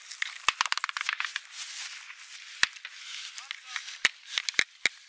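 Small-arms gunfire: about a dozen sharp, irregular cracks, some in quick runs and some single, over a steady hiss. This is the start of a firefight, soon called out as enemy contact to the right.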